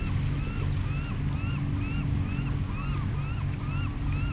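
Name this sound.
bird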